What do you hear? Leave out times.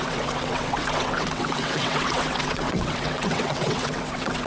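Knocks, clatters and rustling of provisions being rummaged through and unwrapped by hand, with a few sharp knocks over a steady background of a small wooden boat at sea.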